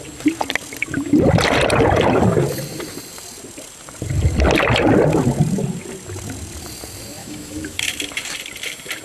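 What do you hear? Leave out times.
Scuba diver breathing out through a regulator, heard underwater.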